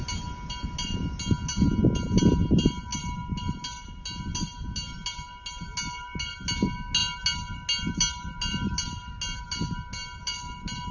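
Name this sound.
church bells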